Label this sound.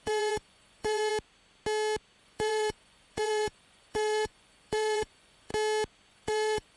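gear warning horn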